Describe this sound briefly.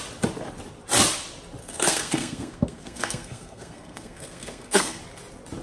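Rustling and crinkling of a cardboard box and the plastic wrapping inside as it is opened and unpacked by hand, in short irregular bursts.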